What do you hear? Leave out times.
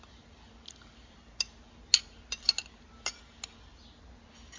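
Metal spoon clinking and scraping against a glass plate while scooping up rice and chicken.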